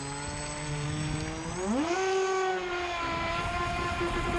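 AquaCraft MiniMono RC speed boat's electric motor, run on an 11.1 V LiPo pack, whining steadily as the boat runs across the water. About two seconds in the throttle opens: the whine rises sharply in pitch and holds high.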